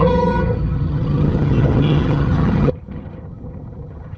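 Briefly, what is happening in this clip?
Street traffic heard from a motorcycle riding beside a bus: steady road and engine noise.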